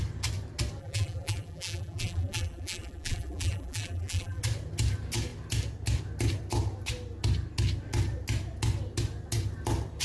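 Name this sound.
mortar and pestle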